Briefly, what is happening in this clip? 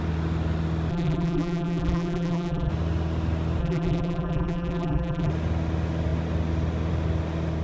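Jabiru J170 light aircraft's engine and propeller droning steadily, heard inside the cabin.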